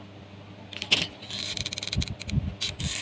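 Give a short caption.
Thin wooden skewers clicking, tapping and scraping against each other and the cutting mat as they are handled and glued in place.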